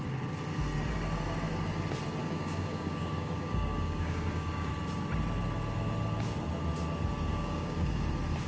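Diesel engine of a tracked asphalt paver running steadily as it lays asphalt, mixed with other road-building machines nearby, with a constant thin whine over the engine noise.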